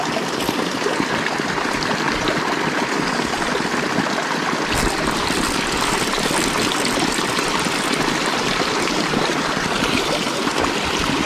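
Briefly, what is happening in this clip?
Mountain stream rushing and trickling steadily, water spilling over into a clear pool.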